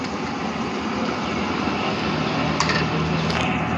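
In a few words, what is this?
street noise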